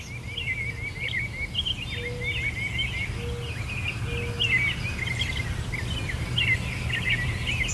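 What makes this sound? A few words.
birds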